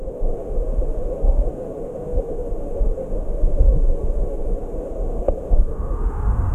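Muffled low rumble and rush of a shallow stream's current, heard through a camera held underwater in the stream. A faint click about five and a half seconds in.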